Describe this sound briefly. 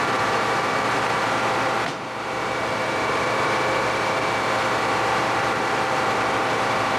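Circular sawmill running steadily, its power unit and big blade turning without cutting, a steady hum made up of many tones.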